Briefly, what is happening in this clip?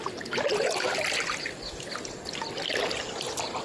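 Canoe paddle working calm river water: irregular small splashes and trickling drips with no steady rhythm.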